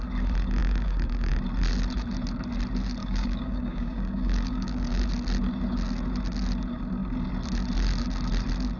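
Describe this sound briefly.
Bicycle riding noise: a loud, steady low rumble with constant rattling and clatter from the moving bike.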